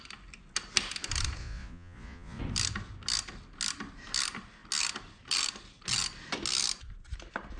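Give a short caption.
Ratchet wrench with a spark plug socket clicking as it works the spark plug out of a Yamaha Zuma YW50's 49cc two-stroke engine. After some irregular handling rattle.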